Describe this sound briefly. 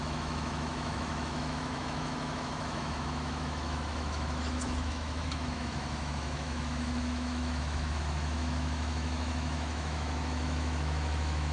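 Mack MR garbage truck's diesel engine running steadily while the Leach rear loader's cable winch hoists a steel dumpster up to tip it into the hopper.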